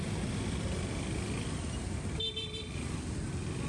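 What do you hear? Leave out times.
Busy street traffic running steadily.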